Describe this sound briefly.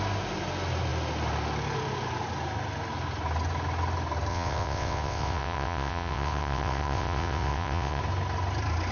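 Farm tractor's diesel engine running steadily, a deep even drone, while it pulls a loaded trolley slowly along.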